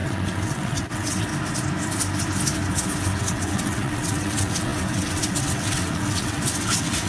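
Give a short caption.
Steady mechanical hum of a kitchen fan running over the stove, holding a few constant low tones, with light crackling from an egg and a flatbread frying in a nonstick pan.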